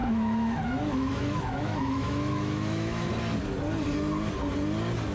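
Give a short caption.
Drift car engine revving over a steady idling engine, with tyres squealing as the car slides. The revs fall away, climb again.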